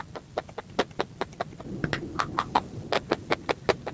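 Close-miked crunching as a dry, chalky white lump is chewed: a quick run of sharp crunches, about three or four a second, loudest around the middle.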